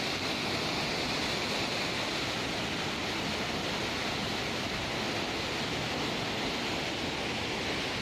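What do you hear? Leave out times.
Water pouring over an open dam spillway flap gate.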